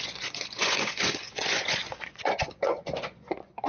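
Mystery-box packaging being torn open and crumpled by hand: a dense run of crinkling, tearing rustles for about two seconds, then sparser separate crackles.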